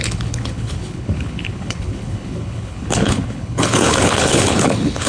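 Food packaging being handled, crinkling and tearing: a sharp crinkle about two and a half seconds in, then a rustling tear lasting about a second and a half, over otherwise faint handling noise.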